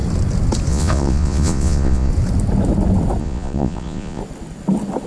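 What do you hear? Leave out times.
Wind buffeting the microphone, with rustling of dry oil palm fronds and leaf litter and scattered small clicks.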